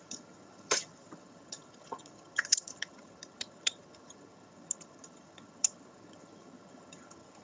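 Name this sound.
handling noise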